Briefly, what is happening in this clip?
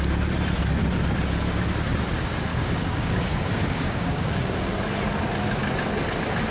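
Steady outdoor rumble and hiss.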